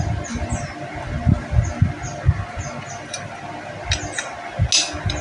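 Light metal clicks and soft knocks as the rocker arms and rocker shaft are handled in a Yamaha Mio M3 cylinder head, with a sharper click about four and a half seconds in.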